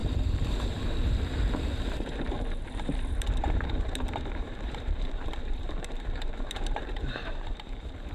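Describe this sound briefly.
Mountain bike rolling down a dirt trail: steady tyre rumble with scattered rattles and knocks from the bike over rough ground, and wind buffeting the microphone.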